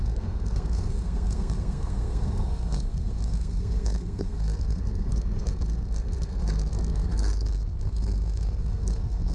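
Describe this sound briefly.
Wind rushing over a GoPro on a racing bicycle at speed: a steady, loud low rumble with tyre and road hiss and a few light clicks and rattles.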